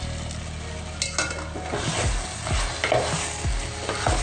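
Pieces of roasted mutton dropped into a thick tomato masala gravy in an aluminium pot, then stirred with a spatula. The masala sizzles while the spatula scrapes and knocks against the pot about twice a second.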